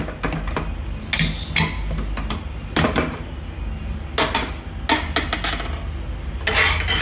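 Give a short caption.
A metal ladle clinking and scraping against the inside of a pressure cooker pot as the soup is stirred, with irregular sharp knocks and a few busier clusters of scraping.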